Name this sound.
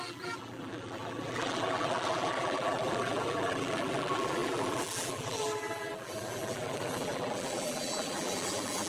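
freight train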